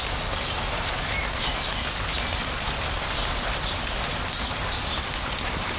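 Rain falling on wet asphalt, many separate drops ticking sharply close to the microphone, over a steady low rumble.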